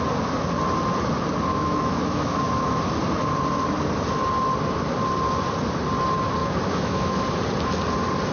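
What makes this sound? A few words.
backup alarm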